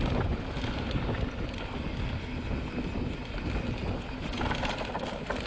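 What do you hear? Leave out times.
Wind rushing over a handlebar-mounted GoPro's microphone as a mountain bike rolls down a dirt trail, with tyre noise on the dirt and frequent small clicks and rattles from the bike over bumps.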